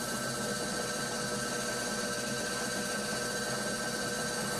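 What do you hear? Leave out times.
Electric pottery wheel's motor running with a steady hum.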